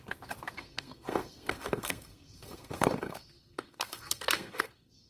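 Clicks and knocks of items being handled in a hard plastic tool case, a run of sharp knocks over about five seconds, the loudest about three seconds in.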